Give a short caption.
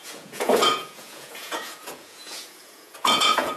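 Glass wine bottles clinking and knocking as they are taken from a cellar rack and packed into a cardboard box: three main clinks with a short ring.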